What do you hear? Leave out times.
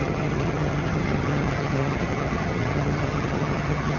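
Can-Am Maverick X3 side-by-side's turbocharged three-cylinder engine droning steadily while under way on the trail.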